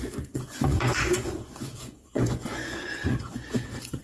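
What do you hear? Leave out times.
The old plastic heater box of a Holden being worked off the firewall: irregular scraping, knocking and creaking of the 40-year-old plastic case against the body.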